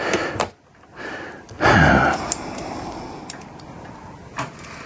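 A few sharp, isolated metal clicks as a pivot locator tool and the brass plate are worked against the arbors of a clock movement during reassembly, with a breathy sigh about two seconds in.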